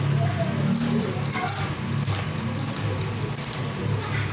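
Quick, irregular clicking and light rattling of a window blind's bead pull chain being handled, over a low steady hum.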